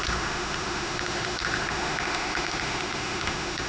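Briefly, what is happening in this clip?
Light, irregular clicking of an HO-scale model passenger train's metal wheels over the rail joints as the last car rolls past and away, over a faint steady hum.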